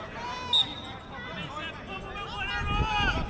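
Shouts and calls of footballers across an outdoor pitch during play, with one brief sharp sound about half a second in.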